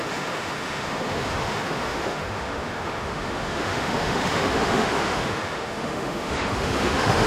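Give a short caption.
Sea waves washing in and drawing back.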